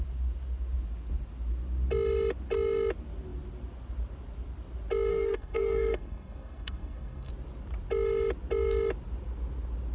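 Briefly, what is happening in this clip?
British telephone ringback tone heard through a smartphone's speakerphone.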